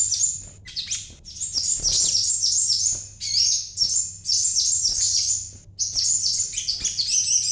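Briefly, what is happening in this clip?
Caged sogon (sogok ontong) bird singing in fast, high, chattering trills, phrase after phrase with only short breaks: the lively non-stop singing that keepers call gacor.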